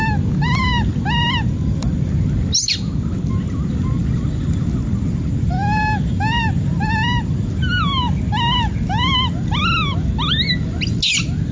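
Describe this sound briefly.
Infant macaque calling over and over.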